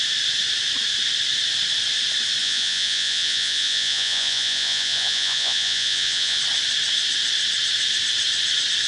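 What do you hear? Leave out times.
A steady, high-pitched chorus of insects that holds at an even level throughout.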